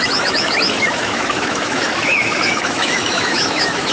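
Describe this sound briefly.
Waterfall rushing steadily, with wild birds chirping and trilling over it in many quick runs of high notes.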